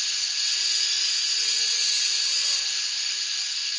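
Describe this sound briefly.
Electric drill running as a rotary polisher, spinning a small Velcro glass-polishing disc loaded with cerium oxide compound against a car windshield. It makes a steady high whine and hiss at an even speed throughout.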